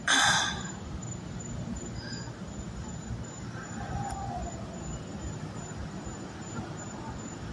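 A woman sighs once at the start, a short sharp breath and then a breathy exhale lasting about half a second. Only a faint low background rumble follows.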